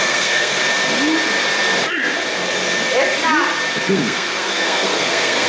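Dyson V12 cordless stick vacuum running on boost over a carpet runner: a steady rush of airflow with a thin high motor whine, dipping briefly about two seconds in and again near the end.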